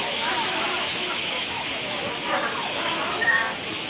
西貢海旁遊樂場 - 遊樂場百鳥鳴
傍晚時份，遊樂場好不熱鬧。
小孩結伴玩耍； 八哥樹上歌唱。
Sai Kung, Hong Kong, 16 September